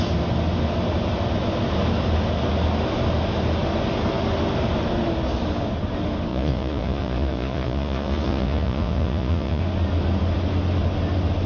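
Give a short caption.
Road vehicle driving: steady low engine and road rumble.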